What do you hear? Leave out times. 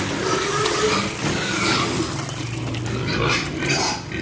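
A litter of piglets crowded at a trough, eating soaked bran mash: a constant jumble of pig noises and eating sounds.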